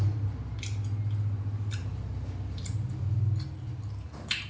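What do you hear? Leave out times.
Eating sounds.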